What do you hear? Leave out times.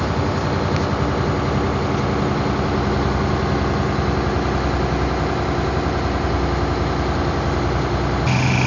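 1988 Crown Coach school bus diesel engine idling steadily, heard from inside the passenger cabin.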